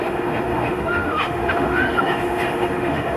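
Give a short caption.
A flock of gulls calling.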